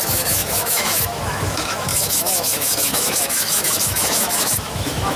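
Handheld whetstone scraped in rapid strokes along a steel kitchen knife blade: knife sharpening. The scraping stops for about a second, starting about a second in, then resumes and turns weaker near the end.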